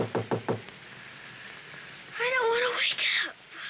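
A quick run of about six sharp knocks in the first second, then a little over two seconds in a child's drawn-out groan as she stirs from sleep.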